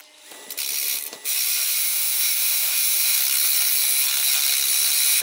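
Laguna Revo 18|36 wood lathe spinning a cherry wood blank, a faint, steady mechanical whirr that comes in about half a second in after a near-silent moment.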